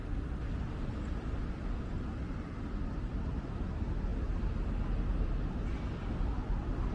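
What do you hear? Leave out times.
Steady outdoor ambience, mostly wind rumbling on the microphone, over a faint general hum of the surroundings.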